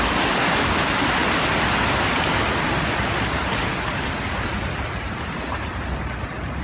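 Ocean surf washing over rocks below a cliff: a steady rushing hiss that slowly fades and dulls.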